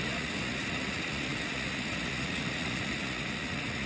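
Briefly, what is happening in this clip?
Steady low rumble of wind buffeting the camera's microphone, from the airflow of a tandem paraglider in flight.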